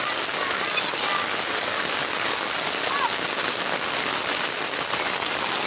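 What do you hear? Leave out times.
Steady rain falling on a paved outdoor court, an even hiss that holds throughout.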